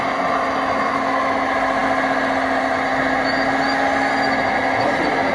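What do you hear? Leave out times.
Radio-controlled Liebherr tracked hydraulic excavator running with a steady, even hum and whine from its hydraulic pump as the boom and bucket move.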